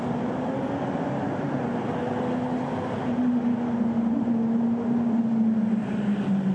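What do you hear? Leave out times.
Train running with a steady running noise.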